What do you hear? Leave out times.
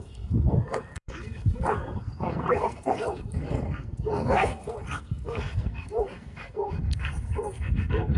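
Dogs play-fighting at close range: a husky and a black dog wrestling.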